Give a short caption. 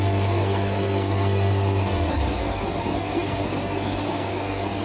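Steady hum and whir of plastics-factory machinery running, with several steady tones.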